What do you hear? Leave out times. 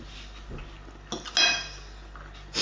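Metal cutlery on china plates.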